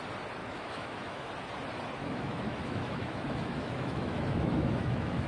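Heavy downpour in a thunderstorm, a steady rushing of rain with wind buffeting the microphone. It swells louder, with a deeper rumble, about four and a half seconds in.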